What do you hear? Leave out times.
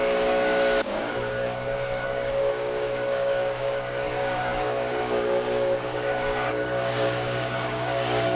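Gas backpack leaf blower engine running at high throttle, with the blast of air loud and steady. Its pitch drops and sweeps back up a few times as the throttle is let off and opened again.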